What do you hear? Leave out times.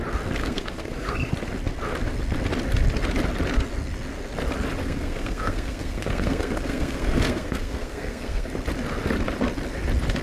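Cube Stereo Hybrid e-mountain bike ridden fast down a rough dirt trail: tyres rolling over dirt, stones and roots, with the bike rattling and sharp knocks from impacts over a continuous low rumble.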